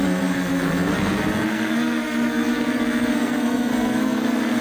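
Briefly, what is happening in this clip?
Quadcopter's four Emax 2204 2300kv brushless motors spinning HQ6045 propellers.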